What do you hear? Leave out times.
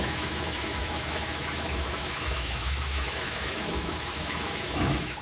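Water running and gushing steadily while a piglet pen is washed out, with a few short knocks.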